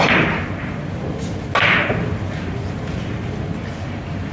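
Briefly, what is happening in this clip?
Carom billiard shot: the cue strikes the cue ball and the balls click sharply against each other and the cushions. There are several separate clicks.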